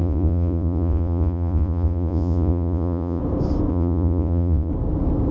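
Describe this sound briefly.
Cabin noise of a 2020 Toyota RAV4 cruising at highway speed: steady low road and tyre rumble with a steady hum, the 2.5-litre four-cylinder ticking over at low revs in a high gear of the eight-speed automatic.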